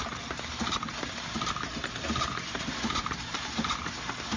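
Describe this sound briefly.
Camdex automatic ammunition loading machines running, cycling with regular mechanical clicks and clacks as loaded brass cartridges clink into a collecting tray.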